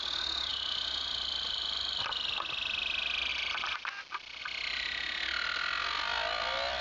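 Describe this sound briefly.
A 12-winding Bedini pulse motor running with a siren-like whine.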